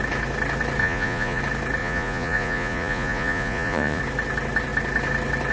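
Mercedes 300TD's OM617 five-cylinder diesel engine idling steadily with its fast, even clatter, with the air conditioning switched to max while the system is being charged with refrigerant.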